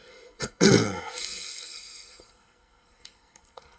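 A person's throat sound close to the microphone: a short sharp burst about half a second in, then a louder, low-pitched throaty burst about a second in that fades out over the next second and a half.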